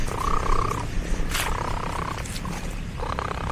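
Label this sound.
animal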